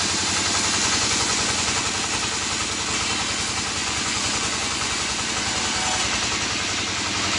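Vertical band sawmill running steadily, with a fast, even low pulsing from its drive and a constant high hiss.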